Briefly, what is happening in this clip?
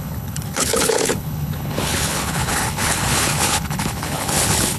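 Gloved hand digging and brushing through snow: an uneven crunching, scraping hiss that swells and fades.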